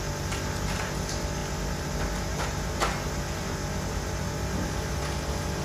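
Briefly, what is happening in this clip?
A steady low hum with several faint steady tones underneath, broken by a few brief, faint sounds scattered through.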